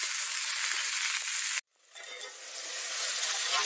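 Pointed gourd (parwal) and chopped onion frying in oil in an iron kadhai, giving a steady sizzle. The sound cuts out abruptly a little under two seconds in and fades back up over the next second.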